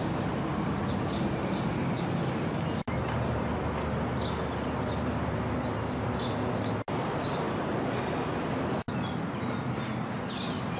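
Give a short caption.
Outdoor ambience of small birds chirping, many short calls scattered throughout, over a steady low rumble. The sound cuts out for an instant a few times.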